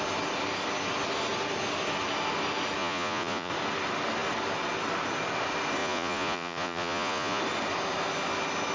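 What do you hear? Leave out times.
Three-spindle CNC router running, its spindles drilling and cutting a board, with a steady machine whine and hiss.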